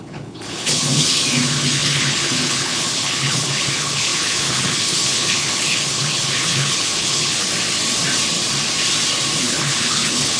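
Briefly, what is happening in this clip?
Handheld torch blowing with a steady hiss as its flame is played over a wet acrylic pour, heating the paint to bring up cells.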